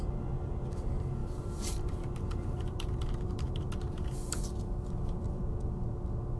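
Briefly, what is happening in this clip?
Computer keyboard typing in short bursts, with a few mouse clicks, over a steady low hum.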